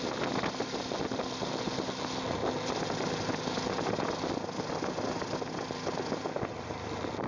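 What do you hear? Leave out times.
Honda Transalp 650 motorcycle under way, heard through a camera clamped low by the rear wheel.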